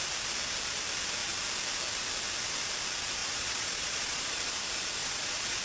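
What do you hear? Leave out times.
Compressed air hissing steadily out of the airbrush compressor's tank through an open valve, draining the pressure.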